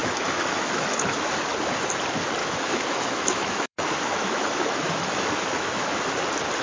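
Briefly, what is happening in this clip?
River riffle water rushing steadily past a canoe in shallow rapids, a constant even rushing hiss.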